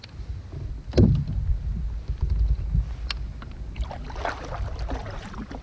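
Wind rumbling on the microphone of a camera mounted on a plastic fishing kayak, with a sharp knock about half a second in and a small click later. Near the end comes a couple of seconds of irregular scratchy noise.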